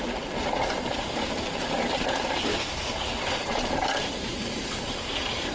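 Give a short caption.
Mountain bike ridden over a bumpy dirt trail: steady tyre noise with the bike rattling and clattering, and sharp knocks as it hits bumps.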